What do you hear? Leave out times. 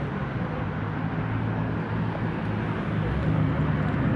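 Street traffic: car engines running and passing on a busy road.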